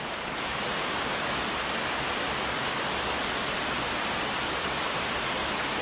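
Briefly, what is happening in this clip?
A small mountain stream rushing over rocks and little cascades, a steady, even rush of white water.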